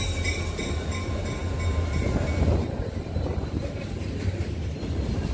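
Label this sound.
freight train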